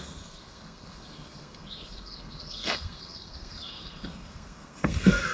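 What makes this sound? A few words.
bird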